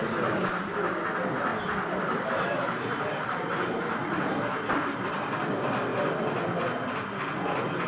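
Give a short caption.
Model train running on a layout, its wheels giving a steady, rhythmic clicking, over a murmur of voices in the hall.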